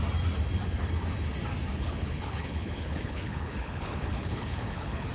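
Freight train cars rolling past, a steady rumble and rattle of wheels on rail.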